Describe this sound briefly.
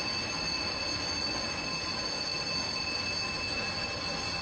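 Steady loud rushing and grinding of a tsunami surge shoving a mass of wrecked houses and debris, with a continuous high-pitched squeal over it.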